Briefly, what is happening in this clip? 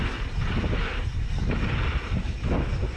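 Mountain bike riding a dirt trail, heard from a camera on the bike or rider: a steady wind rumble on the microphone over tyres rolling on dirt, with frequent knocks and rattles as the bike hits bumps.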